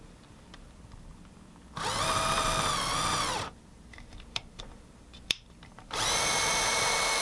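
Power drill driving a countersink drill bit into a wooden block, in two runs of a few seconds each: the first dips in pitch midway as the bit loads up in the wood, the second holds steady. A few light clicks fall between the runs.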